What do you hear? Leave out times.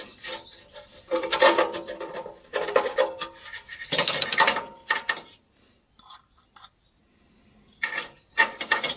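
A paintbrush scrubbing paint onto rusty sheet-steel sill panels in quick scratchy strokes.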